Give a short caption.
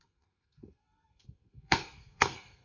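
Revolver shots fired on a practical-shooting stage.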